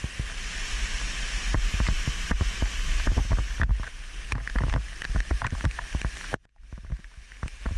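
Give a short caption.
Waterfall pouring and splashing right onto a helmet-mounted camera during a rope descent: a loud steady rush of falling water with a heavy low buffeting and many thumps of water striking the camera.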